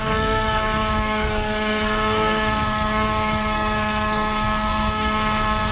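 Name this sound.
RC plane motor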